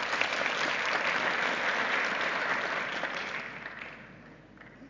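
Audience applauding, dense clapping that holds steady for about three seconds and then dies away about four seconds in.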